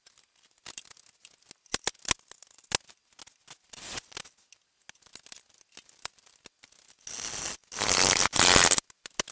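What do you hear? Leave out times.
Cordless Dremel rotary tool cutting a hole into a lamp base. First come scattered small clicks and knocks of handling.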